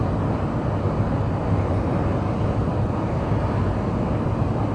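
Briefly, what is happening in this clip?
Steady ambient noise of an underground metro station platform: a continuous low hum with no distinct events.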